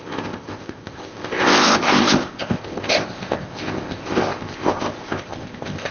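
A cardboard box being opened and handled: flaps and the packing inside scraping and rustling, loudest in a rough burst about one and a half seconds in, then lighter scrapes.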